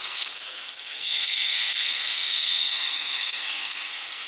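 Barbecue sauce sizzling as it is squeezed into a hot steel canteen cup on a camp stove. The sizzle starts suddenly about a second in and slowly dies down.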